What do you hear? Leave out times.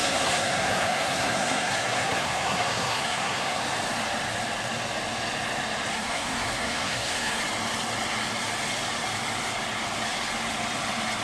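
A 140-year-old 4-4-0 steam locomotive hissing steam as it moves slowly.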